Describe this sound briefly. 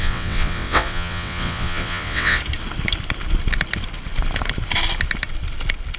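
Mountain bike ridden over a dirt forest singletrack: tyres crunching on the trail and the bike rattling and clicking irregularly over bumps, with a steady low rumble of wind on the microphone.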